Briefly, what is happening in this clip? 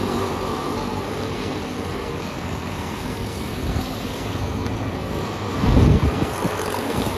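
A field of racing karts' small engines buzzing around a dirt oval, swelling and easing as the pack comes by and moves away.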